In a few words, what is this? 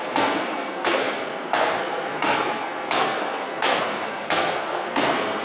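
forging hammer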